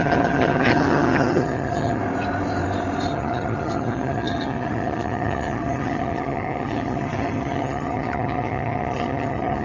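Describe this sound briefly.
Metal-spinning lathe running while a brass blank is spun over a form.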